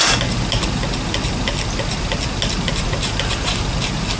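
Palette knife clicking and scraping against the palette while mixing oil paint: one loud, short scrape just after the start, then a few faint, irregular ticks.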